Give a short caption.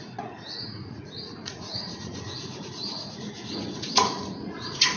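A red onion's dry papery skin being peeled and rubbed off by hand on a wooden chopping board: faint crackling and rustling with small clicks, over a steady run of faint high chirps.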